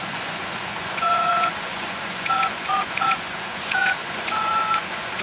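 Cell phone keypad tones as a number is dialled: seven short beeps at differing pitches, two of them longer, over a steady hiss.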